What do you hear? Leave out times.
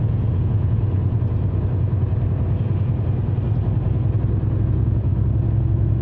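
Mercedes Actros truck heard from inside the cab while driving onto the motorway: a steady low engine drone with tyre and road noise, the engine pitch rising a little as it picks up speed.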